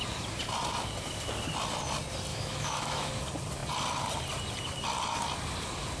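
A horse under saddle moving at a slow, even gait. It gives a short blowing puff of breath about once a second, in a steady rhythm.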